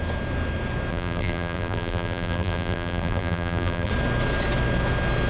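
Steady low hum with a few faint, short clicks scattered through it, from a pair of butterfly swords being turned over at the wrists.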